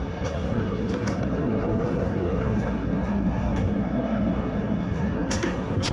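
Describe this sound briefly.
Steady hum inside a stationary passenger train carriage.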